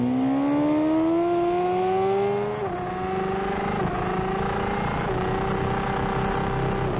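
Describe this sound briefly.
Suzuki race motorcycle's engine at racing speed with wind rush over the microphone.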